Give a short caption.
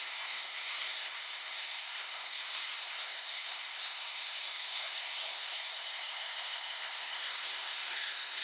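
Cordless reciprocating saw (Sawzall) with a flush-cut blade cutting through a galvanized steel pipe pole at floor level, running steadily with a shifting metallic whine.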